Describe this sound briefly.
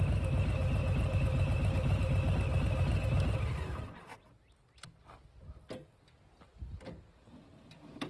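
2019 Harley-Davidson Softail Standard's Milwaukee-Eight V-twin running while being ridden.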